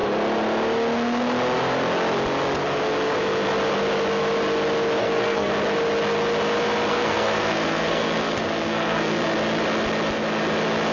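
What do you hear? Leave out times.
Triumph Tiger 1200's inline three-cylinder engine under hard acceleration.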